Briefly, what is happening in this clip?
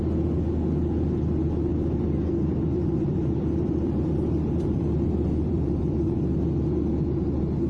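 Steady, loud drone of a jet airliner in flight heard from inside the cabin: engine and airflow noise with a low hum underneath.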